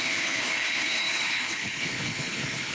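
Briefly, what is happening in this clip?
Electric angle grinder with an abrasive cut-off disc running and cutting thin iron strips.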